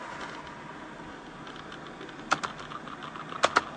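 Large chemical fire burning with a steady rushing noise, broken by sharp cracks: a pair about two and a half seconds in and another pair about a second later.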